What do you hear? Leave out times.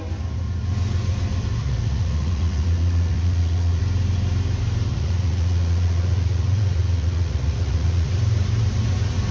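Several diesel freight locomotives, BNSF and Kansas City Southern units, pass close by with a loud, steady low engine rumble.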